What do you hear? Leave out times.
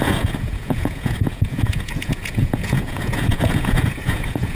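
Mountain bike rolling over a dirt trail, rattling and knocking irregularly as it rides over bumps and roots, with a few sharper clacks.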